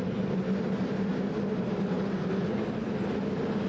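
San Francisco tram running along its rails with a steady drone and rail noise.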